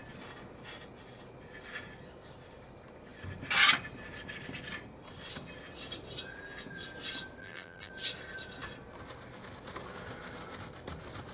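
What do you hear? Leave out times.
Dry paintbrush scrubbing dust out of an open PA amplifier, its bristles rasping in quick repeated strokes over the circuit boards and aluminium heatsink fins.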